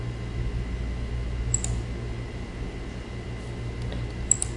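Two quiet computer mouse clicks, about one and a half seconds in and again near the end, over a low steady hum of room tone.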